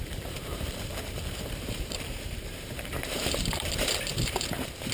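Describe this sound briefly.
Mountain bike rolling over leaf-littered dirt singletrack: a steady low rumble of tyres and wind on the microphone.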